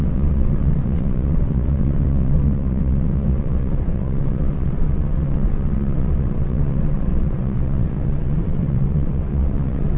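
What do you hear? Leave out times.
Scania 590S truck's 13-litre inline-six diesel cruising, heard from inside the cab: a steady low drone of engine and road noise.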